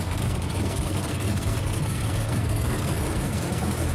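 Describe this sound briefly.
1968 Chevrolet Camaro drag car's engine idling as the car moves at low speed, a steady low exhaust note with an uneven beat.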